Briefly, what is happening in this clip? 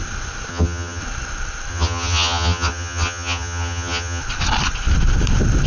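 Scattered small clicks and knocks of handling in an inflatable boat as a caught pike is held over the landing net, over a steady faint whine.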